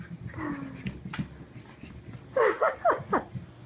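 Boston terrier puppy yipping: four short, loud cries in quick succession in the second half, each sliding down in pitch, after some soft scuffling.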